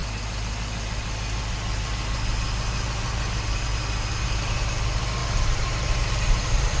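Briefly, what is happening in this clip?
1949 Mercury's 255 ci flathead V8, with dual exhaust through Cherry Bomb mufflers, being started.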